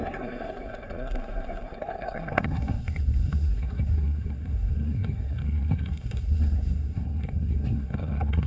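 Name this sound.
water, boat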